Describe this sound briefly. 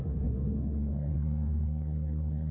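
Class 2600 diesel multiple unit's underfloor diesel engine running steadily under power, a low hum with rumble heard from inside the carriage.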